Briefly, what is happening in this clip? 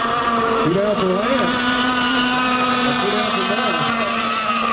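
Engines of radio-controlled model race boats running flat out in a race, a steady high-pitched whine.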